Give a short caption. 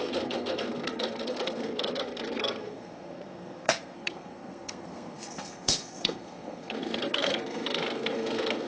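A pick-and-place robot arm's motors and gearing whirring with a rapid chatter as the arm moves.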